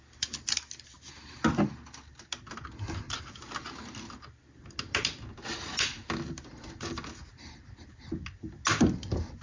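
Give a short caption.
Pliers clicking and scraping on a spring-type hose clamp as it is squeezed and worked along a rubber radiator hose: irregular sharp metal clicks with faint handling noise between them.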